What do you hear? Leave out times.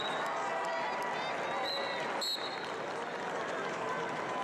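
Crowd din in a large indoor arena: many voices talking and shouting at once, with several short, high whistle blasts from referees on the surrounding wrestling mats.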